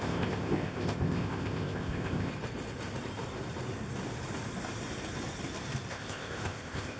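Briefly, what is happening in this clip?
Vintage 1920s BMT subway train running on elevated track, growing louder as it approaches and passes close by with a steady rumble of wheels on rail.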